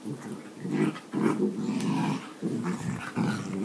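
Dogs growling in rough, rumbling bouts while play-wrestling, starting about a second in and coming in three stretches.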